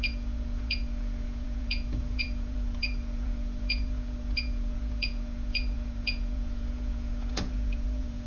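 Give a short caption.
Bosch Maxx 7 washing machine's control panel giving a short high beep at each button press, about twenty beeps at irregular intervals as the options, temperature and spin speed are set.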